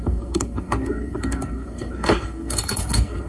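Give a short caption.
Light clicks and taps of small repair tools and parts on an opened iPhone 6s being taken apart.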